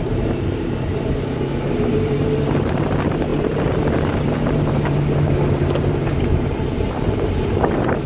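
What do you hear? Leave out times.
Honda S2000's F22C 2.2-litre four-cylinder engine, fitted with an aftermarket intake and header, pulling hard on track as heard inside the cabin.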